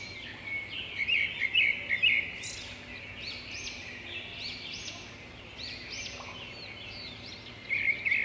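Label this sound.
bird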